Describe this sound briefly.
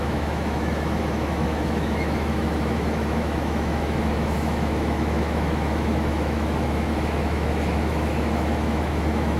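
Steady low hum and rumble of heavy industrial machinery with an even rushing noise over it, unchanging throughout.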